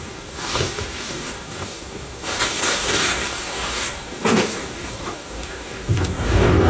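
Bags and fabric rustling as they are pulled off a closet shelf, with one sharp thump about two-thirds of the way through. A louder, low rumble of rustling comes near the end.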